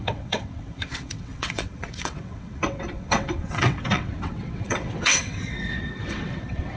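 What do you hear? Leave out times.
Irregular metallic clicks and clinks of wheel lug nuts being spun onto their studs by hand with a loose socket. One click late on is much louder than the rest.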